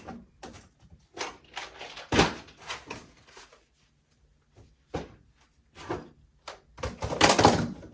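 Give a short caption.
Irregular knocks, clicks and scraping of hardware being handled during a TV wall-mount installation.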